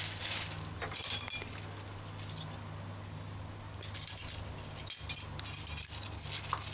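Ring of metal measuring spoons clinking and tapping as baking soda is scooped from its box and leveled off: a short cluster of clicks about a second in, then a longer run of clinks from about three and a half to six and a half seconds in.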